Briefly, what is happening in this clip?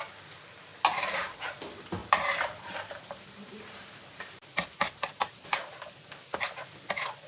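Metal spatula scraping and clanking against a tawa as mutton chops are stirred and turned in sizzling oil.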